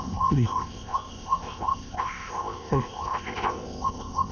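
Night chorus of short, rising chirping calls, about four a second at slightly different pitches, over a steady high-pitched insect drone.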